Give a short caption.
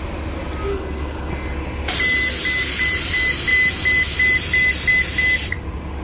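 Transit bus kneeling: a loud hiss of air venting from the air suspension.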